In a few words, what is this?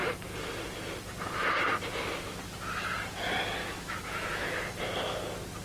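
breathing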